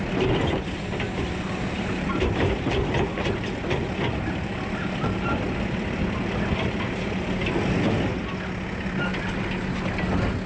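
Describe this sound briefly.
Automated side-loader garbage truck emptying wheeled carts: the diesel engine and hydraulic arm run steadily while the arm grips, lifts and shakes each cart into the hopper, with repeated clanks and knocks of plastic carts and metal.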